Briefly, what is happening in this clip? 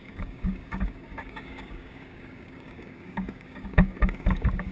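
Underwater ambience through a submerged camera's housing: irregular clicks and low muffled knocks over a faint steady hum.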